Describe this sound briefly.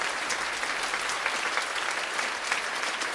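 Large concert audience applauding, a dense, steady clapping.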